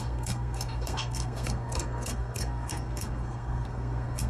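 Quick crisp clicks of a small metal tool picking and snipping at an African violet's stem, about three a second, stopping shortly before the end. The stem is being stripped of old leaves and tissue so that it roots better.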